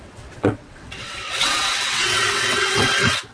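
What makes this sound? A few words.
cordless drill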